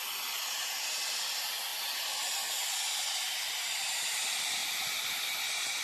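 Steady, loud hiss of air, with no tones or knocks and no change in level, heard on top of a tank trailer while it is being unloaded.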